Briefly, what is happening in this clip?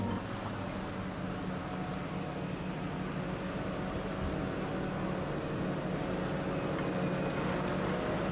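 JCB Agri Pro telehandler's diesel engine running as the machine drives across the field, its pitch rising and falling with the throttle.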